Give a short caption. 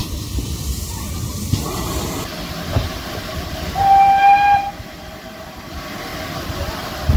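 Steam locomotive with steam hissing steadily.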